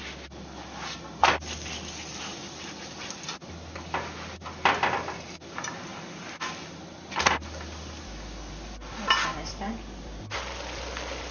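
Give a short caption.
Wooden rolling pin knocking and rolling on a wooden board as roti dough is rolled out.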